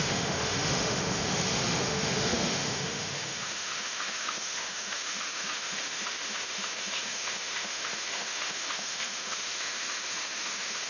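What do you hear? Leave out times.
CNC laser cutter slicing thin sheet steel: a steady hiss from the gas jet at the cutting head.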